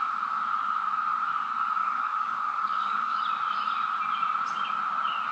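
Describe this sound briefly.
Chorus of 17-year periodical cicadas: a really loud, steady, unbroken high drone.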